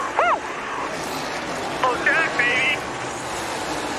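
Celebratory whooping shouts: one long rising-and-falling whoop near the start and two shorter shouts about two seconds in, over a steady rushing background noise.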